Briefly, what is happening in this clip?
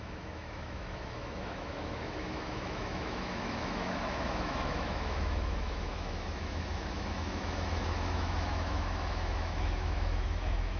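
Train running.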